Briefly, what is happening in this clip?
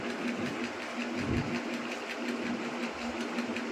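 Corded electric hair clipper buzzing steadily as its blade cuts short hair around the ear and up the back of the head, with irregular low knocks.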